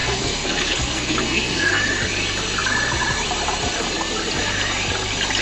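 Kitchen tap running steadily, its stream splashing into a saucepan of water and then onto a water-covered plate in the sink.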